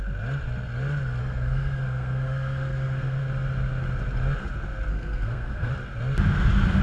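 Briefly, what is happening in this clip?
Ski-Doo snowmobile engine running at low revs, with several short revs up and back down.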